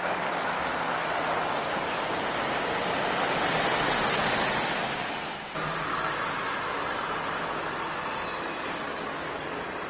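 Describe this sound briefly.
Volvo trucks hauling race car transporter trailers, driving past one after another: diesel engines running with tyre and road noise, the engine note falling as the first truck goes by. The sound changes abruptly several times as one pass gives way to the next.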